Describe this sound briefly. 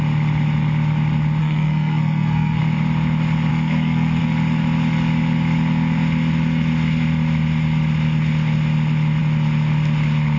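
Motorcycle engine running steadily at cruising speed, heard from a camera mounted on the bike, with wind and road noise over it. The engine note holds nearly the same pitch throughout.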